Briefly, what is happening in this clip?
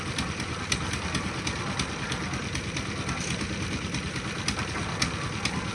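An engine running steadily at a constant speed, with frequent sharp clicks and knocks over it.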